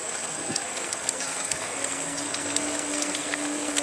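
Outdoor ambience recorded while moving along a wooded paved trail: a light steady hiss with a thin high-pitched tone, scattered small clicks and taps, and a low steady hum that comes in about a second in and holds.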